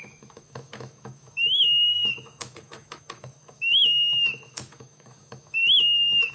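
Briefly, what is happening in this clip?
Hand-cranked mechanical singing bird automaton.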